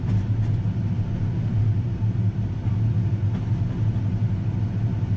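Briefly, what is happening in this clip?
John Deere S790 combine's engine running steadily, heard from inside the cab as a constant low hum.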